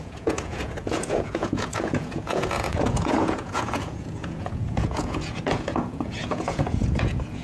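Scattered scrapes, light knocks and rustling as a mechanical keyboard and its cable are lifted out of a cardboard box.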